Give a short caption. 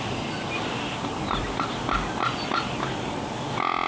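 Deer grunt tube call blown in four separate calls.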